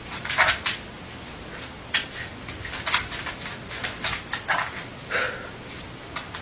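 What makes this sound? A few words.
puppy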